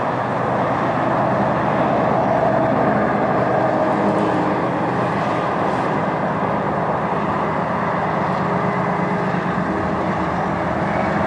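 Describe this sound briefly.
Approaching diesel locomotives: the GEVO V16 engines of two GE ES44AC units leading a loaded coal train, a steady drone that grows louder as the train nears.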